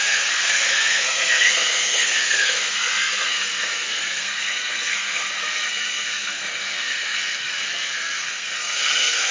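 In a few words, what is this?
robot motor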